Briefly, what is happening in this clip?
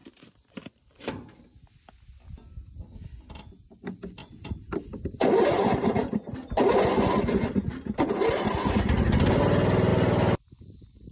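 Riding lawn mower engines being cranked and started, one turned over with a screwdriver in the ignition switch, catching with rough, uneven running.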